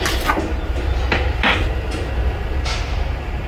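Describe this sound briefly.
Light plastic knocks and clunks from the hinged clear-plastic dust cover of a Sanyo TP-1005 turntable being lifted and handled.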